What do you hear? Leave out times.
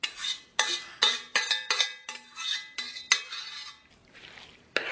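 A metal spoon clinking and scraping against a stainless steel saucepan in many quick, ringing taps as sautéed onions and butter are knocked out into a mixing bowl.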